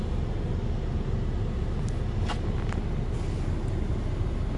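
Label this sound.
car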